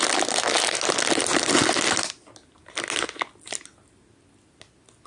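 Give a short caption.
Close-up chewing of pieces of chalk sold as Kramatorsk "crackers": soft, scattered crunches and mouth clicks.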